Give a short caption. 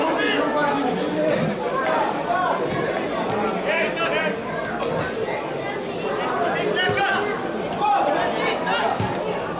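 Several men's voices shouting and calling to one another across the pitch during open play in a football match, overlapping and unintelligible.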